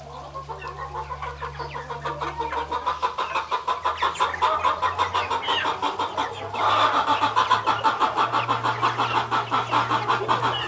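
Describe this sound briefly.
A flock of chickens clucking, in two long spells of fast, rattling clucks with quieter scattered calls between them. A steady low hum runs underneath.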